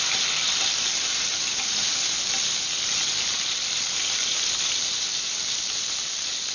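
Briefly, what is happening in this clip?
Pieces of pointed gourd (potol) coated in salt and turmeric sizzling and crackling in hot oil in a wok.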